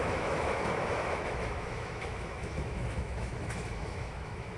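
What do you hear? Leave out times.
Indian Railways express coaches running at speed on the track.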